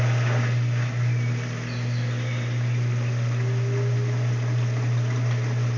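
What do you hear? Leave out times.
LG Prime front-loading washing machine running its drum after balancing the load for the final spin: a steady low motor hum.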